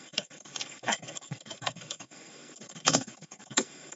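Typing on a computer keyboard: a run of irregular keystrokes, with one louder key press about three seconds in.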